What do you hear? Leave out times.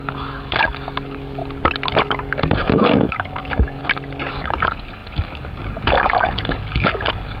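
Water sloshing and bubbling around an underwater camera during a night dive, in irregular clusters of crackles.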